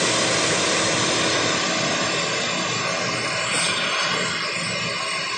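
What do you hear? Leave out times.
Vacuum cleaner running steadily.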